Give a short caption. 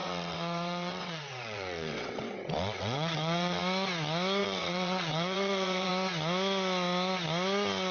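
Husqvarna 365 two-stroke chainsaw ripping lengthwise along a log to cut planks, engine pitch wavering under load as the bar works through the wood.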